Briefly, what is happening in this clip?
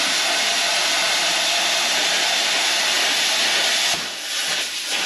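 Plasma cutter hissing steadily as it cuts through a rusted car floor pan.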